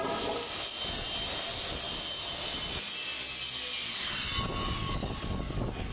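Corded circular saw cutting through a thin ceiling panel, running loud and steady; about four and a half seconds in the cut eases and the saw runs on more quietly.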